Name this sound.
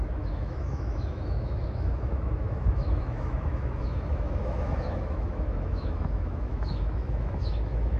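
tractor engine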